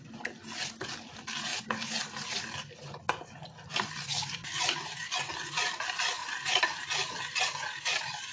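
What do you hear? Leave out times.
A metal spoon stirring moong dal flour and coconut milk into a thin batter in a stainless steel bowl, with rapid scraping and clinking against the bowl.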